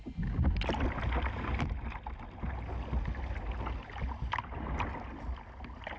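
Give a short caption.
Close, loud water splashing and sloshing around a whitewater kayak as it capsizes and rolls back upright, with many sharp slaps and splashes of the paddle blade in the water.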